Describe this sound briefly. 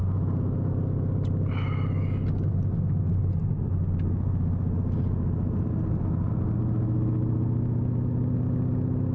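Ford Mustang GT's 5.0 Coyote V8 running through a loud dump exhaust at steady cruising revs, a steady low drone heard from inside the cabin.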